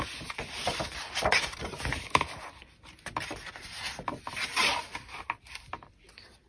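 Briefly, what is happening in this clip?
Thick watercolour-paper pages of an A5 Moleskine sketchbook being opened and turned by hand: rustling, swishing and rubbing in several bursts, with a few taps of the book against the wooden desk.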